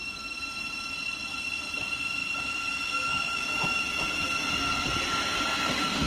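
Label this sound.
train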